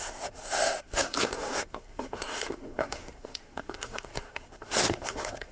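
Handling noise from a phone held in the hand: irregular rustles and scrapes, with the loudest scrape about four and a half seconds in.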